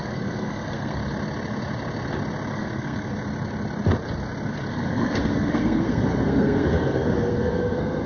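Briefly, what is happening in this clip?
Mack garbage truck with a New Way automated side-loader arm: the engine drops in pitch as the truck pulls up, with a hiss of air brakes as it stops. The engine keeps running while the arm picks up and dumps a cart.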